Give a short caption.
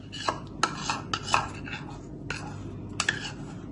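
A metal spoon scraping and clinking against a bowl as thick red pudding mixture is scraped out into a glass dish.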